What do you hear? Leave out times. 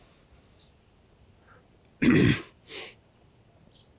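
A man breathing faintly.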